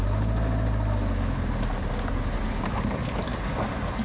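MGF's mid-mounted four-cylinder engine running at low speed as the car pulls slowly away, a steady low hum heard from the open cockpit.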